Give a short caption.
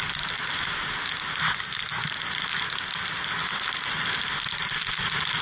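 Skis running through soft snow: a steady hiss with many small crackling clicks.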